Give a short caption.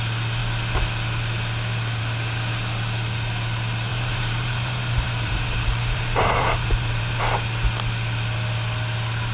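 Engine of a motorized outrigger fishing boat running steadily under way, a constant low drone with the wash of water along the hull.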